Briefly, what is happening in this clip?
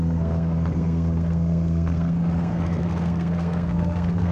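Speedboat engine running steadily as the boat moves across open sea, its pitch shifting slightly a few times, with wind on the microphone.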